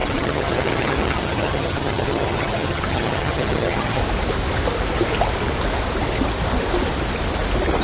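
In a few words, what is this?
crickets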